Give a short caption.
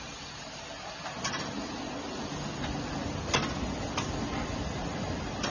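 Reliable CGFD12-12-6 rinsing-filling-capping machine for carbonated drinks running.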